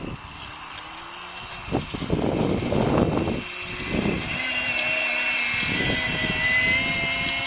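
OPS 3.5 glow engine with a silenced pipe, driving a model offshore powerboat at speed: a high, steady whine that grows louder about halfway through as the boat comes close. Wind buffets the microphone in gusts during the first half.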